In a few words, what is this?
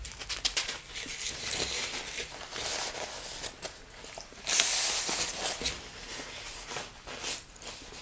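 napkin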